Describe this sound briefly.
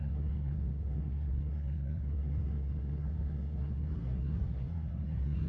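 Harley-Davidson motorcycle engine running steadily under way, its low note rising and falling slightly with the throttle.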